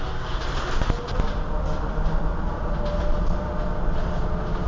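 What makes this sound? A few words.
electric bus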